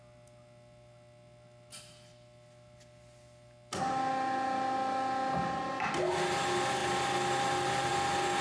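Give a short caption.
Hyd-Mech S20A automatic bandsaw: a low steady hum with a few faint clicks as its control-panel buttons are pressed.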